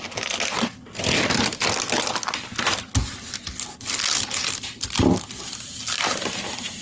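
Paper rustling and crinkling as sheets of coffee-stained collage paper and a glossy flyer are handled and shuffled on the desk, with a couple of soft knocks about halfway through; it settles down near the end.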